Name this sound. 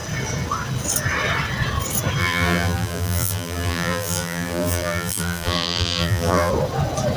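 scissors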